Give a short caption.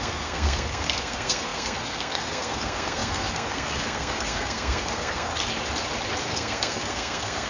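Steady rain falling on a corrugated sheet roof and running off its edge onto a wet yard, with sharp single drips standing out now and then.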